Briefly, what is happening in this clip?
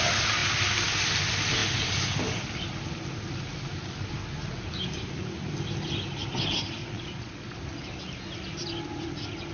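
Chopped garlic sizzling in hot oil in a nonstick wok as it is stirred with a silicone spatula.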